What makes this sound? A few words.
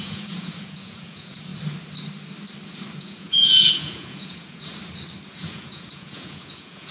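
bird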